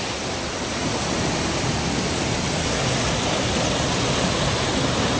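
Shallow river rapids rushing steadily over rocks and a low stone weir.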